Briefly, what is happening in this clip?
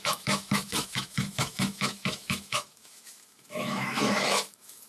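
Palette knife working thick oil paint.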